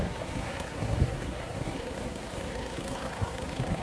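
A steady motor hum with low, gusty wind rumble on the microphone.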